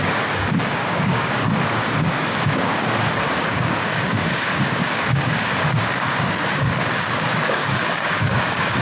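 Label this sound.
running water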